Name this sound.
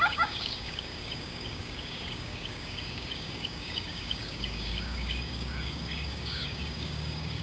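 bird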